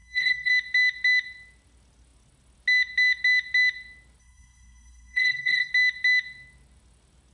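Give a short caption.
Ecovacs DEEBOT N79S robot vacuum's error beep sounding from its dock.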